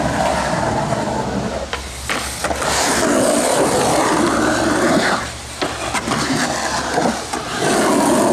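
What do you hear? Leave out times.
Skateboard wheels rolling on a concrete bowl, the rolling noise swelling and fading over several passes as the board carves up and down the transitions. A few sharp clacks of the board break in between.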